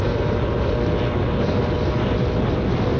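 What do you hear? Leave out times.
Vehicle running at steady speed on a highway, with a constant drone of engine and road noise and wind buffeting the microphone.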